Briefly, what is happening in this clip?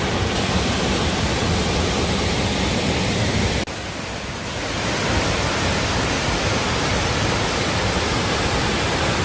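Waterfalls pouring over rock into foaming pools: a loud, steady rush of falling water with no tone in it. It dips briefly a few times as it cuts from one fall to another.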